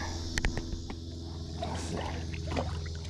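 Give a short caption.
Water splashing and trickling as a small shark, held by the tail, thrashes at the surface beside a boat and is released, over a steady low hum.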